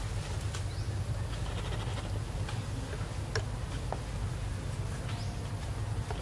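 Outdoor ambience: a steady low hum with a few sharp clicks, two of them close together just before the middle, and a couple of faint short rising chirps.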